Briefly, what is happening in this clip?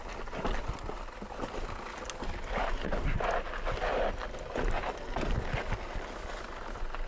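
Mountain bike rolling down a dirt trail, heard from the rider's camera: frequent short knocks and rattles as it goes over bumps, over a steady low wind rumble on the microphone.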